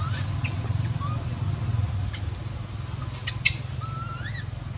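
Infant long-tailed macaque giving short, high squeaky cries, with a longer rising cry about four seconds in. A steady low rumble and a few sharp clicks sound underneath.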